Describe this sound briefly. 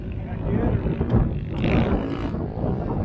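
Quad and side-by-side engines running, with people talking over them.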